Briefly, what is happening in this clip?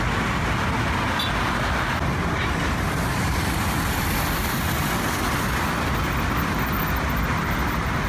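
Steady road traffic noise, a constant low rumble with a hiss over it that hardly changes.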